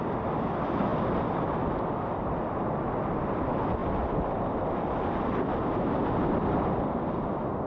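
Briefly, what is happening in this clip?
Whitewater rapids rushing loudly and steadily around a kayak, heard from on board, with a few sharp clicks scattered through.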